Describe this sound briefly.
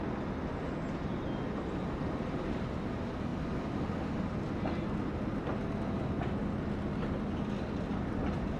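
A rake of railway passenger coaches rolls slowly past, with short clicks from the wheels over the rail joints. Under it runs the steady low hum of the diesel shunter moving them, growing slightly louder through the passage.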